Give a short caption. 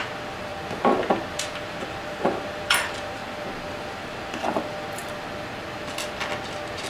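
Small metal parts clinking and knocking as a mains inverter's finned metal casing and its screws are fitted back together by hand: irregular sharp clicks scattered throughout.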